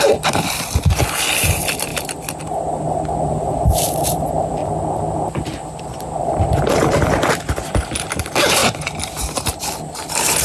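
Silicone zipper pouches being handled and opened, and sequins and glitter tipped from them onto slime in a glass dish: faint, irregular rustling and crinkling with small clicks and scrapes.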